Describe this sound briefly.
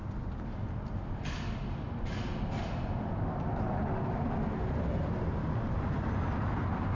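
Road traffic.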